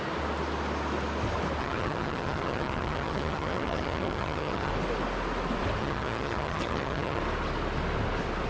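Shallow river flowing steadily: a constant, even rushing of water.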